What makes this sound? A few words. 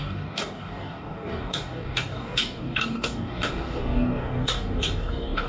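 torque wrench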